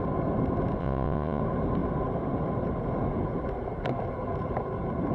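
Wind rushing over the microphone and tyre noise from a bicycle coasting downhill at about 30 km/h, with a steady faint high tone and one sharp click about three and a half seconds in.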